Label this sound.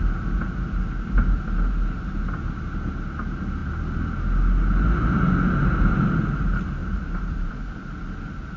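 SUV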